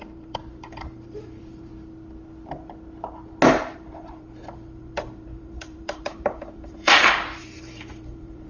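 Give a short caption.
Cordless drill-driver backing out a laptop's bottom-cover screws.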